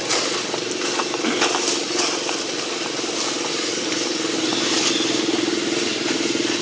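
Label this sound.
engine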